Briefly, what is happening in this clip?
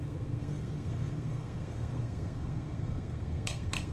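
Light metal-on-metal taps as a new axle oil seal is tapped into the Mazda CX-5's front differential housing.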